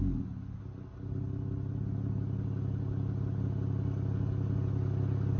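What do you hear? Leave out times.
Jeep Wrangler JLU's 3.6-litre V6 through a muffler-delete Pypes tailpipe, with only the stock resonator left.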